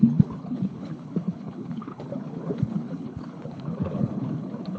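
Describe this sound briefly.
Underwater water noise at a submerged camera: a low churning and bubbling, with many small clicks and crackles scattered throughout.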